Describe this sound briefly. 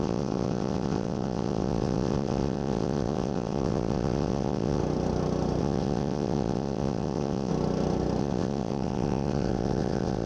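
Monster Moto 105cc mini bike's small single-cylinder four-stroke engine running steadily.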